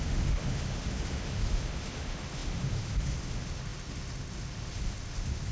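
Wind buffeting the microphone beside the sea: a steady low rumble with irregular gusty bumps, and the wash of surf behind it.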